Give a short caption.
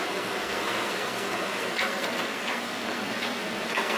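Steady fan-like whooshing, with a few short knocks and clatters of plastic PVC duct fittings being handled and pushed into place.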